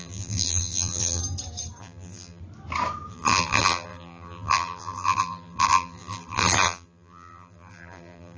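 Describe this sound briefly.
A small metal padlock and key being handled.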